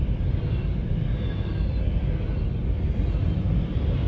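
Double-stack intermodal freight cars rolling past close by: a steady rumble of steel wheels on rail, with faint high tones above it.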